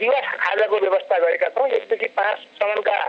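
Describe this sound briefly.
Speech only: a person talking continuously, with a thin, narrow-band sound like a radio broadcast.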